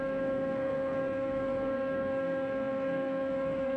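Tarus CNC gun drill running under power: a loud, steady machine hum with a clear, unchanging whine, the sound of its hydraulic pumps and drives running.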